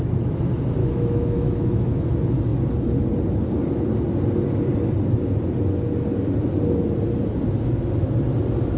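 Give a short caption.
Car wash tunnel dryer blowers running with a steady loud rumble and hum, heard from inside the car.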